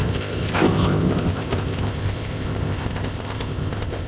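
Loaded coal train's hopper cars rolling past, a steady low rumble heard from inside a closed vehicle, with one brief louder knock about one and a half seconds in.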